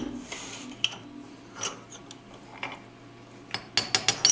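Metal-on-metal knocks and clicks from the Gaggia Classic steam valve and a cast iron bench vise: a loud knock with a short ring right at the start, a few scattered clicks, then a quick run of about five sharp taps near the end as the threaded valve is struck against the vise jaw.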